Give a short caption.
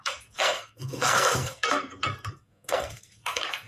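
A spoon scraping and knocking against a metal pan and a steel platter as sticky, syrup-soaked boondi is stirred and spooned out, in irregular strokes.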